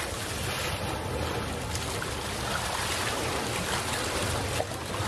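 Calm sea waves washing on a shore, a steady hiss with a slight swell toward the end. Wind on the microphone adds a low rumble underneath. There is one brief sharp tick near the end.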